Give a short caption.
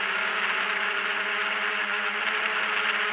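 Multirotor drone's motors and propellers buzzing steadily, heard from the camera on board.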